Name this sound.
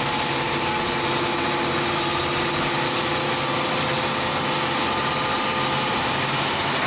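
sawmill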